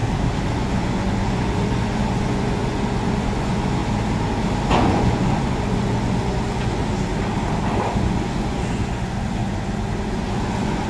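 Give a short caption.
Heavy diesel engines running steadily, a continuous low drone with a hum, from the crane and truck working a container lift.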